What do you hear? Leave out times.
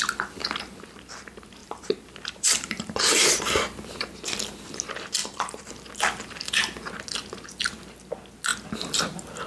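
A person chewing and eating: irregular soft mouth smacks and clicks.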